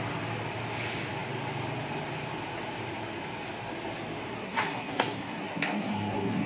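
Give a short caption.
Battered pisang raja (banana) slices deep-frying in a large wok of hot oil over a gas burner: a steady sizzle and rush.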